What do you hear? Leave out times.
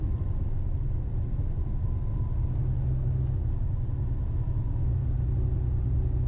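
Western Star tipper truck's diesel engine and tyres heard from inside the cab while driving, a steady deep drone that holds even throughout.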